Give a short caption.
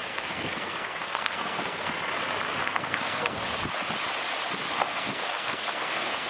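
Water spraying from a water truck's rear spray bar onto gravel, a steady hiss, over the International MaxxForce DT diesel engine running to drive the PTO water pump.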